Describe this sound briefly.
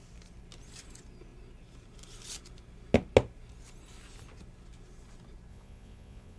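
Trading cards being handled and laid on a table.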